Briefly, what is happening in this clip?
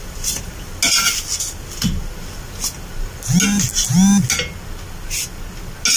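Metal spatula and utensils scraping and clinking against a cast-iron multi-well pancake pan as cooked pancakes are lifted out.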